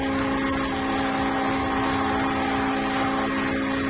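Large yachts' horns sounding together in one long, unbroken chord of several overlapping tones, over a low rumble.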